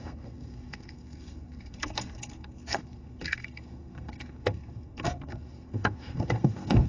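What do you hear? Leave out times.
Keys jangling with scattered clicks and rattles inside a car.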